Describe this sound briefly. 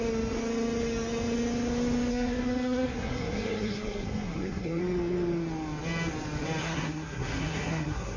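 IAME KA100 100cc two-stroke kart engine at racing speed, heard onboard, climbing in pitch on the straights and dropping as the driver lifts for corners.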